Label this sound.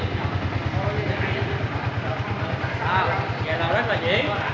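motorcycle engine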